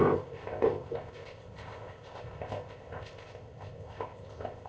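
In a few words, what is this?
household knocks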